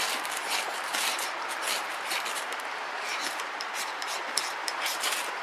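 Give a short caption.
Ferrocerium rod being struck hard and repeatedly with a striker, throwing sparks onto sycamore feather-stick curls.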